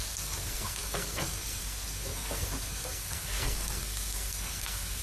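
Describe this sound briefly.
Chopped onion and garlic sizzling steadily in butter in a nonstick frying pan, with a few faint pops and clicks scattered through.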